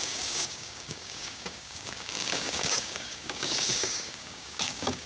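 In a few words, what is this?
footsteps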